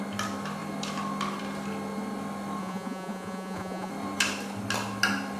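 Philips automatic noodle maker running steadily, its mixing paddle stirring flour into dough as water is added through the lid. A few short sharp clicks and knocks come about half a second in and again near the end.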